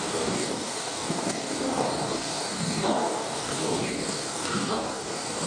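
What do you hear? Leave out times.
A steady hiss of background noise, with a screw gun driving drywall screws into a gypsum board on steel studs in short, repeated bursts through the later part.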